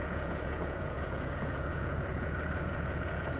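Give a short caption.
Diesel-hauled KiwiRail train passing.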